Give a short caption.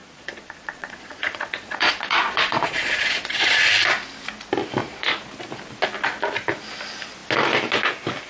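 Hard plastic clicks, knocks and rattles from a Vax ONEPWR Edge vacuum floor head as its brush roll is unclipped and pulled out.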